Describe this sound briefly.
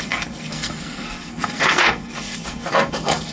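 Paper instruction sheets being handled and their pages turned: a few short soft rustles.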